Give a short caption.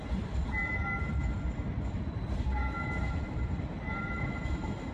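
A battery-electric Brookville Liberty streetcar passing on its street track and pulling away, a low rumble with scattered clicks.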